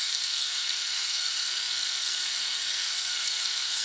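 Electric drill running steadily with a high whine, drilling out the stripped M6 thread in an aluminium handlebar stem to prepare it for tapping; it stops abruptly about four seconds in.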